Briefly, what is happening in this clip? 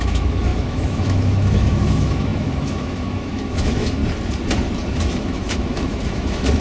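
Tour coach heard from inside the cabin while driving: a steady low engine and road rumble, with occasional sharp clicks and rattles.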